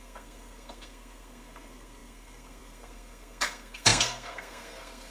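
Two knocks in a small kitchen about half a second apart, the second much louder, with a brief low ring after it; the rest is faint room noise.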